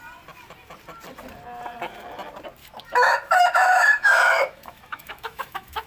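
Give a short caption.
Chickens of Pakistani and Thai breeds.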